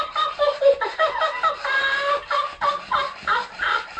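Tickle Me Elmo plush toy laughing: a recorded, rapid, high-pitched cackle of short choppy 'ha' syllables, several a second, without pause.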